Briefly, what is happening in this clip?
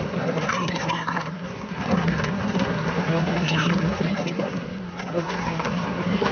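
Toyota Land Cruiser driving over a rough gravel track, heard from inside the cabin: a steady engine drone with tyre noise.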